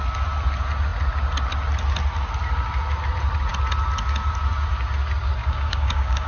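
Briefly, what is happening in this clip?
Model train running on the layout track: a steady low hum and a steady motor whine, with irregular sharp clicks as the wheels pass over rail joints.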